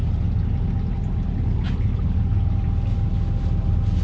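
Boat engine idling: a steady low drone with a faint constant whine above it, and a couple of soft knocks.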